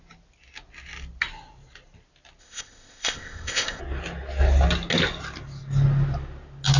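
Cardboard being cut with a craft knife and handled: a few faint clicks, then from about halfway scraping and rustling with sharp clicks, the loudest about five seconds in.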